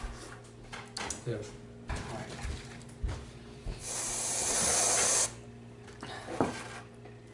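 Aerosol can of whipped cream spraying in one continuous hiss of about a second and a half, loading the Pie Face game's hand with cream; it swells slightly and cuts off suddenly. A few light knocks from handling the game come before and after.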